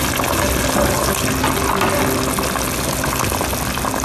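Pot of beef and vegetable broth boiling on high heat: a steady bubbling with many small scattered pops.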